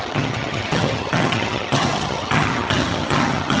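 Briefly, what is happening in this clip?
Tap shoes striking wooden floor boards: one dancer tapping out a fast, unbroken rhythm of sharp taps mixed with heavier thuds.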